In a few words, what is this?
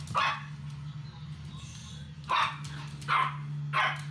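dog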